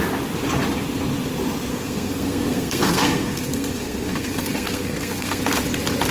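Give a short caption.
A Cat 320D L hydraulic excavator's diesel engine running steadily with a constant hum, while the bucket works in a muddy river full of branches. About ten sharp knocks and clunks come at irregular intervals as the bucket digs and drags through debris.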